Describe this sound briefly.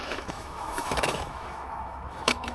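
Footsteps on a stony hill path: irregular clicks and scuffs, with a faint low rumble of wind on the microphone.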